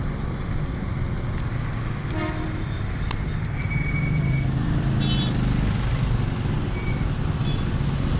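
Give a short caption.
Motorcycle engine running in slow, dense traffic, with other motorbikes and cars around.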